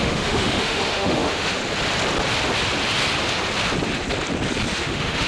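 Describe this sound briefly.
Wind rushing over a helmet-mounted camera's microphone, mixed with the hiss and scrape of a snowboard running over snow.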